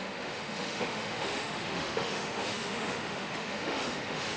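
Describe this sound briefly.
Loaded or empty open hopper wagons of a freight train rolling past on a curve: a steady clatter of wheels over rail joints with short clicks, and a thin high wheel squeal from the curve.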